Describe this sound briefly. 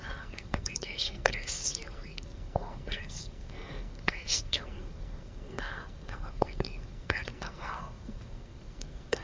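A woman whispering close to the microphone, a soft breathy whisper broken by many small clicks.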